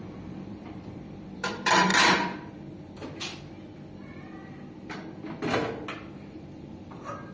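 A few sharp knocks and clatters of hard objects being handled, at irregular intervals, the loudest a quick double knock about one and a half seconds in.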